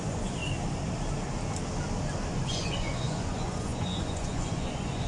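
Steady low background rumble with a few short, high chirps like small birds, about half a second in and again around three and four seconds in.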